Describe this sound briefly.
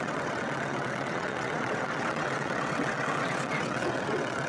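Toyota LandCruiser VDJ79's 4.5-litre twin-turbo diesel V8 running steadily at low revs as the truck crawls slowly over deep ruts, growing a little louder as it comes closer.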